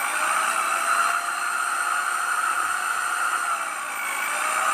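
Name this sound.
electric drill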